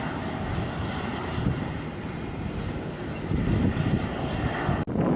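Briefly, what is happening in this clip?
Steady jet noise from a Boeing 737 airliner's engines as it rolls along the runway, with wind buffeting the microphone in low gusts.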